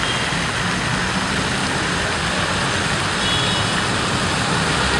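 Steady street traffic noise: an even rush with a low rumble underneath.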